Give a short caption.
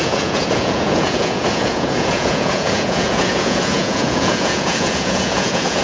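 3TE10U three-section diesel freight locomotive approaching under power, its diesel engines droning.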